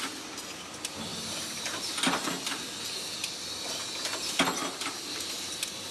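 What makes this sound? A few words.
punch press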